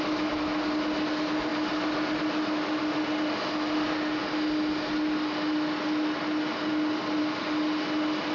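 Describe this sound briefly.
The four CFM56 jet engines of an Airbus A340-300 running at taxi idle: a loud, steady whine over a continuous rumble.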